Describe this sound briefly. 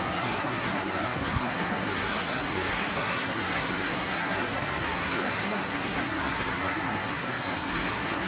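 Steady machinery noise of a snack-pellet production line running, with a faint high whine held throughout.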